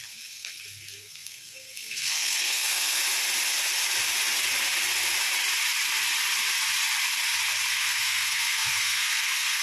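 Tamarind water poured into a hot pan of oil-fried spiced potatoes, hitting the hot oil with a loud, steady sizzle that starts suddenly about two seconds in. Before it, faint frying with a few light clicks.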